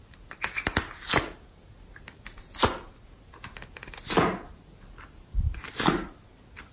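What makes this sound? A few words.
clay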